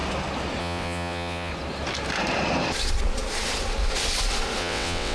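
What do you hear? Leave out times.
Steady outdoor rushing noise.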